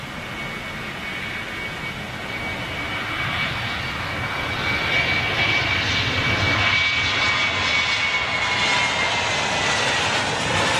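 Boeing 737 jet engines at takeoff power on the takeoff roll: a broad roar with a steady high whine, growing louder over the first half as the airliner approaches. Near the end the whine drops in pitch as the jet passes and lifts off.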